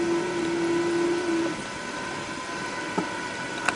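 A steady mechanical hum stops a little under two seconds in, followed by two light clicks of small carburetor parts being handled.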